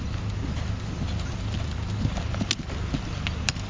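Hooves of a showjumping horse cantering on turf, with a few sharp hoof thuds in the second half as the horse passes close by.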